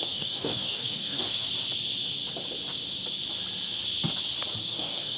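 Steady high-pitched chorus of insects, with a few faint scattered knocks underneath.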